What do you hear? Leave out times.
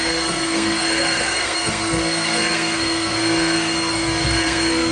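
Electric hand mixer running, its beaters whirling through chocolate ice cream powder and milk with a steady high motor whine.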